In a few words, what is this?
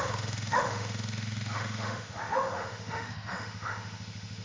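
ATV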